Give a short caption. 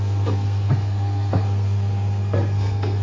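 Electric massage chair running: a steady motor hum.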